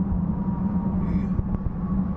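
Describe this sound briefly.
Dodge Charger SRT Hellcat Widebody's supercharged V8 cruising at a steady highway speed, heard from inside the cabin as a steady low drone under road noise.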